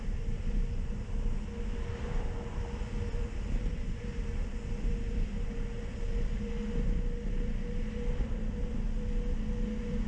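Wind rushing over the microphone and steady rolling rumble from a mountain bike riding at speed, with a constant hum underneath.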